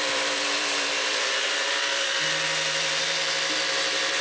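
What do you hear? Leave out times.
Table-mounted power saw running and cutting a kerf through plywood.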